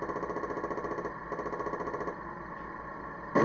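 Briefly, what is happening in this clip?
Sound unit of a Tamiya 1/16 M551 Sheridan RC tank playing its engine running sound.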